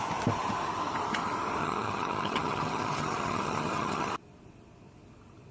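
Steady hiss of a portable gas stove's flame, with a few light clicks in the first seconds; the hiss cuts off abruptly a little past four seconds in, leaving only a faint background.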